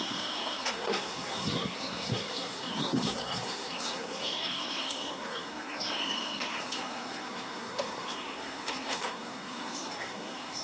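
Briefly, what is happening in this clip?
Backyard chickens clucking and calling, with small high chirps scattered throughout.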